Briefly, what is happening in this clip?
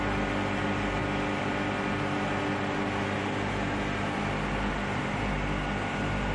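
Olive oil mill machinery running with a steady, even hum of several held tones and no change in speed.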